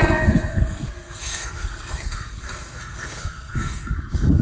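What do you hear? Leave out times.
Wind buffeting the phone's microphone in a steady low rumble.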